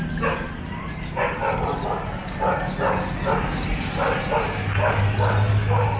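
A dog barking repeatedly, about two to three short barks a second.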